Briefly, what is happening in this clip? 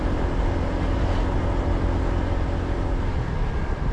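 Motor scooter engine running under way, its pitch steady for long stretches and rising as it speeds up, over a heavy low rumble of road and riding noise.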